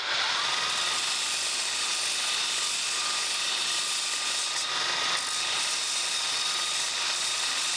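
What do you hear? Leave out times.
Bench-mounted belt linisher grinding the notched end of a seamless steel tube, bevelling it back to the full wall thickness: a steady, loud grinding hiss with a faint steady whine.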